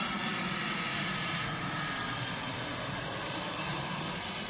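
Jet engines of a Finnair Airbus A320-200 on landing approach with its gear down, passing low overhead: a steady low rumble with a high whine over it, loudest about four seconds in and starting to fade near the end.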